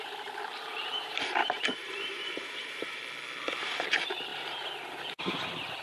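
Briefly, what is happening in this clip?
Deer stags' antlers clacking together in a few sharp knocks.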